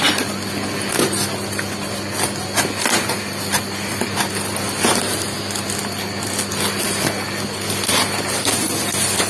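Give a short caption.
Small scissors snipping and cutting through packing tape on a cardboard parcel, with crinkling of the tape wrapping.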